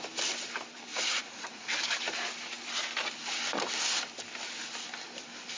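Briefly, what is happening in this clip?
Engine oil draining in a thin stream from the drain-plug hole into a plastic drain pan.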